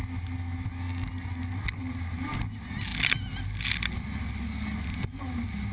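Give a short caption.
Personal watercraft engine running steadily at low speed.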